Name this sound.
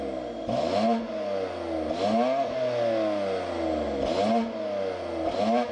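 car engine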